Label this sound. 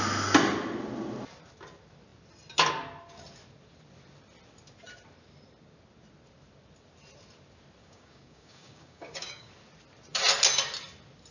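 welding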